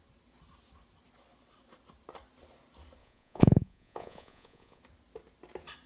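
A cardboard trading-card box and its foam insert being handled, with light rustles and clicks. There is one dull thump a little past halfway as something is set down on the table.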